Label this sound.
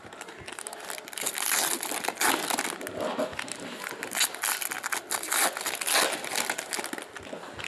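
foil wrapper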